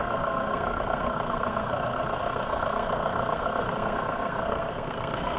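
1.9 L ALH TDI four-cylinder diesel engine idling steadily while it warms up after a coolant refill.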